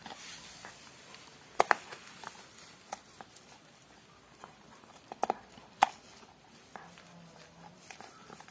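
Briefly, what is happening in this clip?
Rottweiler gnawing a pork bone: scattered small clicks of teeth on bone.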